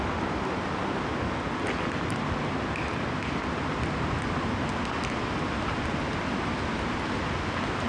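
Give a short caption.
Steady outdoor background: a low, even hum of distant traffic, with a few faint light ticks scattered through it.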